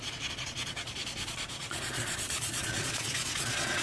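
Felt nib of a L'emouchet alcohol marker rubbing across coloring-book paper in quick, faint back-and-forth strokes, with two small ticks about two and three seconds in.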